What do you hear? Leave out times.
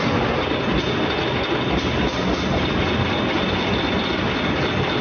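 Old belt-driven peanut-grinding machine running loudly and steadily, a constant high-pitched whine over its mechanical clatter.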